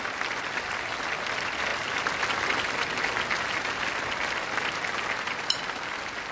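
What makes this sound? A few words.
audience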